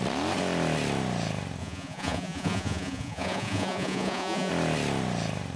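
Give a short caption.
Harley-Davidson Fat Bob 114's Milwaukee-Eight 114 V-twin running through Vance & Hines dual mufflers.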